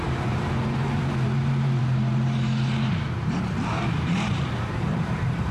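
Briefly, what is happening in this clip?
Mud race truck's engine running hard.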